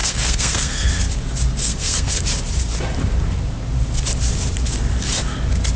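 Cloth shop rag rubbing and wiping a grimy black steel part: an irregular scratchy rustle with many small quick scrapes.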